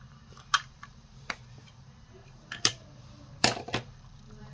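Small plastic blush compacts being handled: several sharp clicks and taps at irregular intervals, over a faint steady low hum.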